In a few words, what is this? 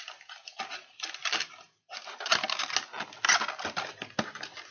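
plastic bag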